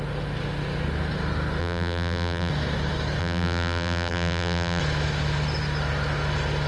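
A child's mini motorbike engine running steadily at low speed, its hum holding one pitch and growing slightly louder as the bike comes closer.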